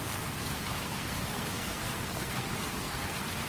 Waterways, fountain, Construction sound, Traffic sound
Zoom H2n MS+XY